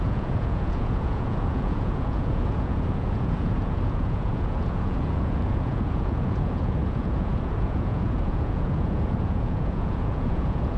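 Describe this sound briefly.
Steady noise of a car driving along a road, an even rush heaviest in the bass, with no change in speed or pitch.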